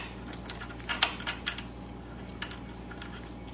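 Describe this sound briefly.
Small irregular clicks and taps from gloved fingers working the drain screw on a Honda snowblower's carburetor float bowl.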